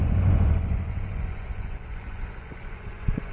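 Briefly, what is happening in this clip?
Small tractor engine running steadily while pulling a Yeomans keyline plow through the ground.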